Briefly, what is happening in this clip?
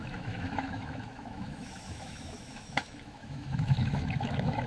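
Underwater sound of a scuba diver breathing through a regulator.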